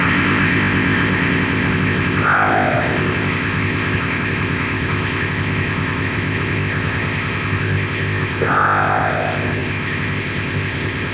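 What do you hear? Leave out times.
Steady low electric hum from running aquarium equipment.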